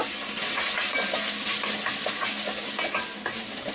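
Wooden spoon stirring and scraping raw arborio rice and diced onion in a hot enamelled Dutch oven, with irregular knocks against the pot, a few ringing briefly, over a light sizzle of oil. The rice is being toasted and coated in oil before the wine goes in.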